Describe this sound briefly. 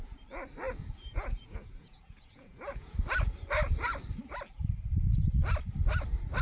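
A large dog barking repeatedly in short clusters of two to four sharp barks.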